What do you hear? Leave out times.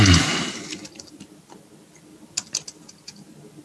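Light keystrokes on a computer keyboard, a few scattered clicks, while a document is being edited.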